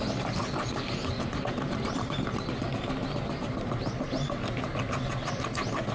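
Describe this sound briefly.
A fork stirring brownie batter in a stainless steel bowl.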